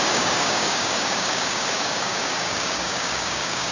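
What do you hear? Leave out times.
Sea surf breaking and washing up a flat, wet sandy beach.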